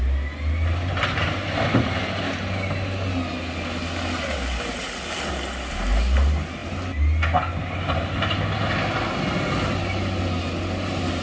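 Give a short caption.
Heavy diesel engines of dump trucks and a wheel loader running, revving up and easing off in uneven surges, with a few short knocks.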